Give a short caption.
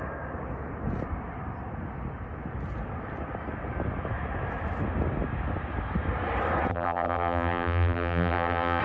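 Twin jet engines of a Boeing 737 airliner on final approach to land.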